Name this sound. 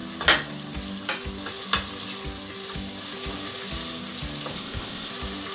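frying onions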